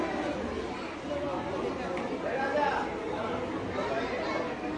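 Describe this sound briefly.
Many people talking at once in a large hall: steady overlapping chatter with no single clear voice.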